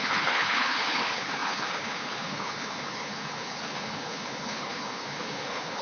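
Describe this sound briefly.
CNC machining centre face-milling 42CrMo4 steel with an ISCAR TangFin indexable-insert face mill under flood coolant: a steady hiss of coolant spray and cutting that swells and eases a little.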